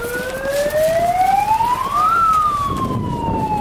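Siren wailing: one slow rise in pitch over about two seconds, then a longer, slower fall.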